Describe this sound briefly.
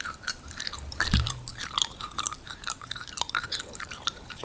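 Close-miked chewing and crunching of food.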